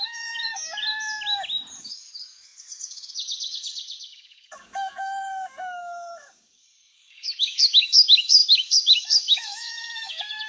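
A rooster crowing several times over a busy chorus of small songbirds chirping and trilling.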